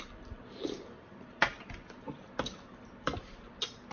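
A person chewing a mouthful of Lao noodle soup, with a string of short sharp clicks and smacks about every half second to second.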